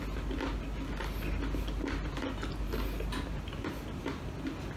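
Eating by hand: soft, irregular clicks and taps of chewing and fingers working food on a plate, about one or two a second.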